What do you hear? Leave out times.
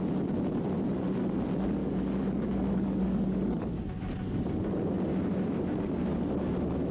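Suzuki GSX-R1000's inline-four engine with an Akrapovic full exhaust, running steadily while riding, with wind noise on the microphone. The engine note shifts pitch slightly and dips briefly a few times.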